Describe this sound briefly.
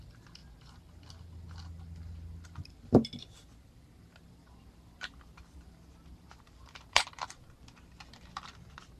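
Hands reassembling a small plastic portable cassette player: a small screwdriver turning a screw, and the plastic case parts being handled and snapped together. The result is scattered sharp clicks and taps.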